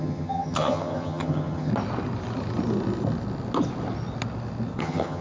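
A fungo bat cracking against a baseball about half a second in, followed by several fainter sharp knocks spaced about a second apart, with faint voices calling.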